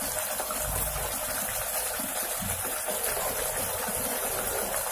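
Matar paneer gravy simmering in a kadai over a lit gas burner: a faint, steady hiss.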